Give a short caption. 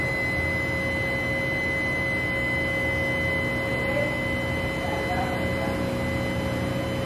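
A steady high-pitched whine of a few pure tones, held without change over a low rumble.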